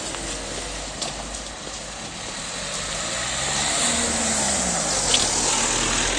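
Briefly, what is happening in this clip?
Motor vehicles driving past on the street.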